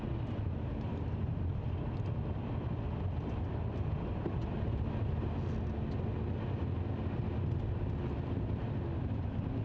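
Mercedes-Benz Actros truck on the move: a steady low engine drone under road and tyre noise.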